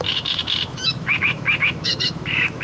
Odervorland Groß Neuendorf-Lebus, Deutschland - river Oder, sedge warbler
at the river Oder, listening to a sedge warbler (Schilfrohrsänger in german, guessing)
(Sony PCM D50, internal mics)
Letschin, Germany, 31 May 2015, 17:35